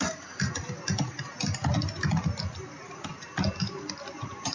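Typing on a computer keyboard: a run of irregularly spaced keystrokes with short pauses between them.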